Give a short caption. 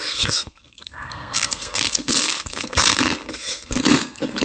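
Close-miked eating sounds.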